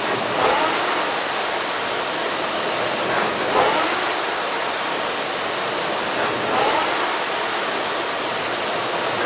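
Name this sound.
rowing machine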